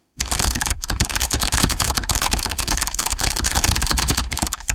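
Rapid, continuous keyboard typing clicks, starting about half a second in.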